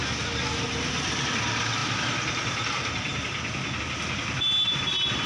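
Steady vehicle engine rumble, with a short, loud high-pitched tone about four and a half seconds in.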